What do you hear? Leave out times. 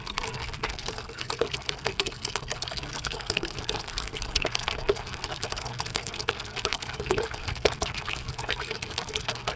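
Small water fountain trickling and splashing steadily into its basin, with two instant dropouts.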